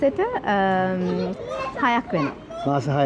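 Young children's and adults' voices talking and calling out, with one long drawn-out vocal sound about a second in.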